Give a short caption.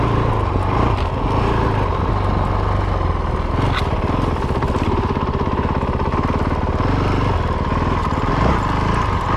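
Honda CRF450RL dirt bike's 450 cc single-cylinder four-stroke engine running steadily as the bike rides along a trail, heard from a camera mounted on the bike.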